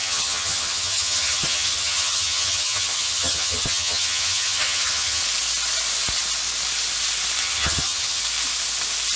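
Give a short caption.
Strips of raw beef frying in hot oil in a heavy pan.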